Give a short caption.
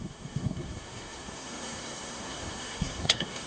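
Wind buffeting the microphone as a low rumbling noise.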